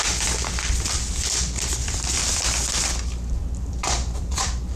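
Packaging crinkling and rustling as it is handled, with a few sharp clicks and taps scattered through.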